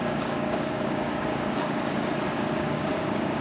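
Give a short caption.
Steady engine running, an even hum with a few held tones and no change in speed.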